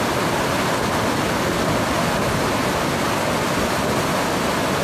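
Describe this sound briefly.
Canal water swollen by rain rushing and churning through a small dam: a loud, steady hiss of turbulent water.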